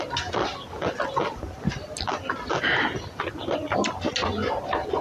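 A person chewing a mouthful of rice and pork close to a clip-on microphone, heard as an irregular run of short clicks and smacks.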